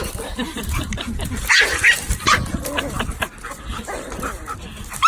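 Dogs barking in short, sharp yaps during a standoff over a bone, the two loudest close together a little under two seconds in and another near the end.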